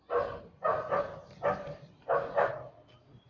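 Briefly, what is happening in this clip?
A dog barking repeatedly.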